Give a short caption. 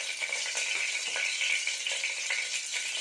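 Hot oil sizzling steadily with small crackles in an aluminium pressure cooker as cumin seeds, green chillies and garlic cloves fry in it: the tempering stage of a cooker kurma.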